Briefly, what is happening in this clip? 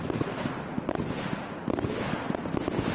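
Consumer aerial fireworks firing in quick succession: rapid pops of shells launching from their ground tubes and bursting overhead, over a constant crackle.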